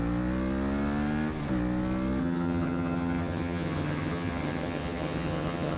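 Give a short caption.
Aprilia RS457's parallel-twin engine through an aftermarket stainless-steel full-system exhaust, accelerating hard.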